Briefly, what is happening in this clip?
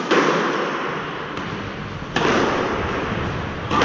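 Squash rally.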